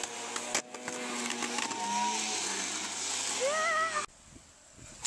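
Skateboard wheels rolling on pavement, with sharp clacks of the board, the loudest about half a second in. A person's voice calls out in the middle, and after a sudden drop in the noise near the end there are a couple more board clacks.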